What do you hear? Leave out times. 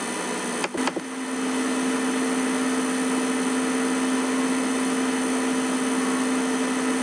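Computer cooling fan and machine hum under heavy processing load while Excel's Solver runs its evolutionary search.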